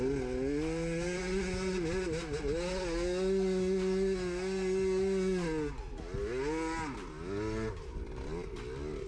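2003 KTM SX 125 two-stroke single-cylinder engine, heard onboard while riding through sand. The revs climb and are held high for a few seconds. About six seconds in the throttle is rolled off, followed by a few short blips and lower, uneven running.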